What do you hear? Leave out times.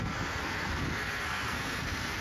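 Wind buffeting the microphone, a fluctuating low rumble, over a steady hiss of street traffic.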